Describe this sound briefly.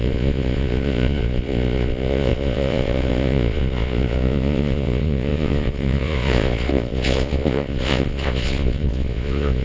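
Car engine heard from inside the cabin, revving and pulling up through the revs.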